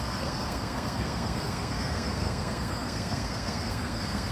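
Insects trilling steadily at a high pitch, over a low outdoor rumble.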